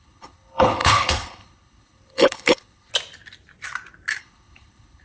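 An egg being cracked open into a mixing bowl: three sharp knocks close together about a second in, then a few softer clicks and taps.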